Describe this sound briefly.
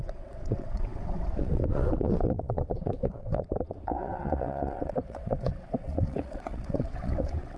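Muffled underwater sound picked up by a camera held just below the surface while snorkeling: a steady low rumble of moving water with many small crackling clicks and gurgles.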